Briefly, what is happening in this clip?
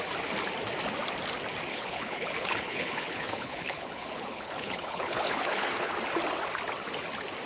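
Sea waves washing up on the shore one after another, each swell rising and falling away.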